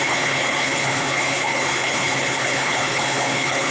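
A 12-amp vacuum cleaner running steadily on a solar generator's inverter, drawing about 710 watts: a constant rushing motor noise with a high, thin whine.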